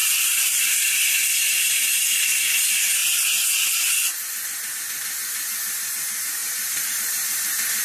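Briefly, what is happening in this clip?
Belt grinder running steadily, with a steel knife blade pressed against the moving belt.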